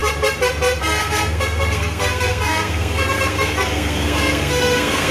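Truck's Basuri telolet multi-tone horn playing a dangdut-style tune in quick rhythmic notes, giving way about halfway to longer held tones, over a steady low rumble.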